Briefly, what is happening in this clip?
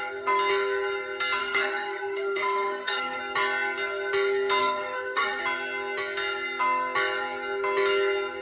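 Three church bells swinging and ringing together in full peal: bells tuned to c'', f'' and f-sharp'', one of them cast steel, with their clapper strikes falling thick and overlapping with no pause.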